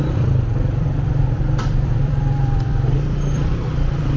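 Motorcycle engine running steadily at low speed in slow, dense city traffic, with the noise of the surrounding cars. A single sharp click comes about two seconds in.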